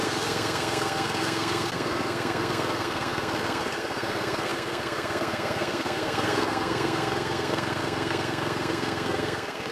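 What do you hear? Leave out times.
Honda Super Cub 110's single-cylinder four-stroke engine running under way.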